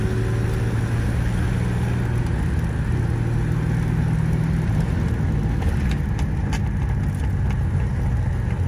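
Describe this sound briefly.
Engine drone and road noise from inside the cabin of a vintage car being driven: a steady low hum that shifts up and down in pitch several times as the speed changes, with a few faint clicks and rattles.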